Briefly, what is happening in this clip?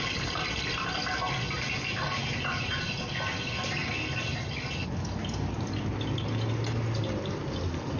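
Fish sizzling in hot oil in a frying pan, a steady hiss with scattered crackles and pops of spattering oil.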